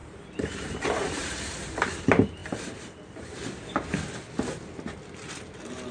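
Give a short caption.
Handling noises from unpacking a cardboard box.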